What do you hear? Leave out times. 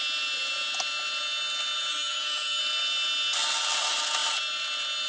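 Three-phase drill press running with a steady whine while drilling holes in a metal mount.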